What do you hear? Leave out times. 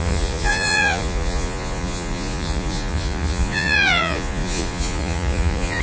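Kitten mewing faintly.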